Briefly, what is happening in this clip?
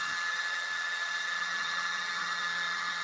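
Small handheld electric mini blower running steadily: a high motor whine over a rush of air, blowing wet acrylic paint outward across the panel to open a bloom.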